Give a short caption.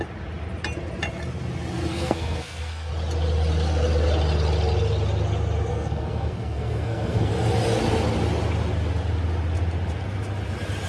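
A truck engine running, its speed shifting up and down a few times, with light metallic clicks now and then.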